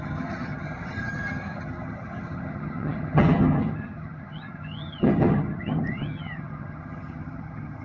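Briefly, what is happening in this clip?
Kato HD820 excavator's diesel engine running steadily.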